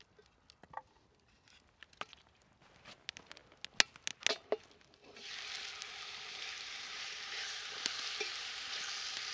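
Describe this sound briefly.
Pork and beef pieces searing in hot oil in a cast-iron Dutch oven set on embers.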